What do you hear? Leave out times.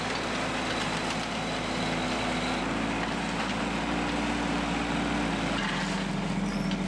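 Bobcat mini excavator's diesel engine running steadily, with the bucket digging into a gravel driveway.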